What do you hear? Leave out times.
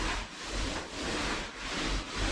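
Paint roller on an extension pole rolled back and forth over a plastered wall, spreading wall paint.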